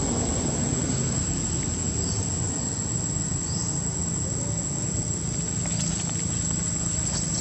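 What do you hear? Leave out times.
Steady high-pitched insect drone.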